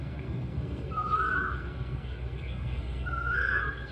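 Asian koel (koyal) calling: a short two-note call repeated about every two seconds, with fainter chirps of smaller birds.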